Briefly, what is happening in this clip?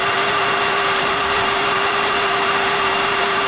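Vacuum cleaner running steadily: an even rushing hiss with a constant whine, no change in pitch or loudness.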